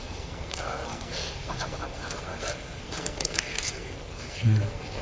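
Metal fork scraping and clicking against a plate of cooked catfish, with soft mouth sounds of eating and chewing. A brief low sound comes about four seconds in.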